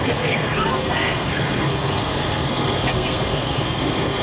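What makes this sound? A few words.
voices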